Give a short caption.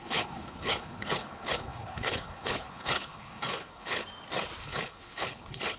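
Halved coconut being grated by hand.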